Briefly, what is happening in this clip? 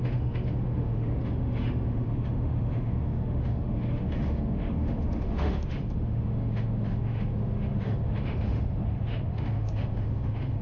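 Inside a moving city bus: a steady low engine drone and road rumble, with frequent small clicks and rattles from the cabin.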